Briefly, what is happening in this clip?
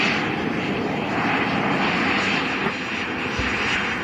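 Airliner engines running loud and steady for the whole stretch, a dense rushing noise.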